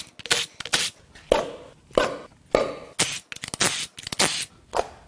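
Irregular clicks, clacks and sharp knocks of ignition coils and spark plugs being removed from a V6 engine with a cordless Milwaukee tool: metal tools and parts handled and set down, several sharp knocks among short scraping bursts.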